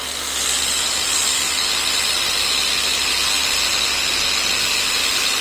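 Angle grinder with a 200-grit diamond polishing pad running steadily against the sawn edge of a natural-stone windowsill, grinding the cut face smooth: a high-pitched whine over a gritty hiss.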